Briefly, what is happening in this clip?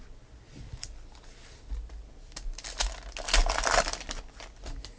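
Foil trading-card packs being torn open, their wrappers crinkling and rustling.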